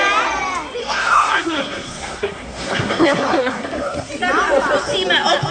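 A group of young children calling out together in high voices, counting aloud in a series of separate shouted calls.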